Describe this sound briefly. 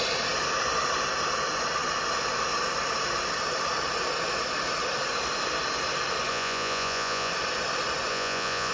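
Juki MO-6914C four-thread direct-drive industrial overlock machine running steadily, stitching the edge of a cotton T-shirt.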